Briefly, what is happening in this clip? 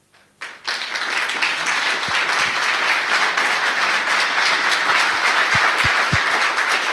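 Audience applauding.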